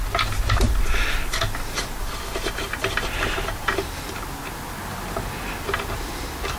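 Light metallic clicks and taps of a screwdriver shaft working inside a door lock's body to free the lock cylinder, a dozen or so at uneven intervals.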